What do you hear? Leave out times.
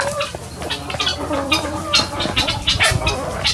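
A flock of free-range hens clucking as they feed.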